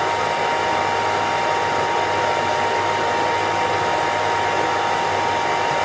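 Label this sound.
white noise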